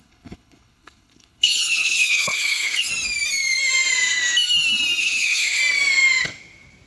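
Several Klasek Mini Scream Rockets launching together, their screaming whistle motors starting suddenly about two seconds in. They sound several pitches at once, each slowly falling in pitch through the climb. The screams cut off together about six and a half seconds in as the motors burn out.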